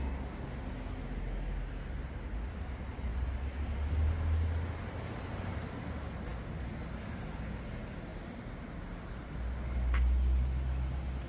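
Street traffic: cars passing slowly along a small-town main street, a steady rumble of engines and tyres that swells twice, with a few faint knocks.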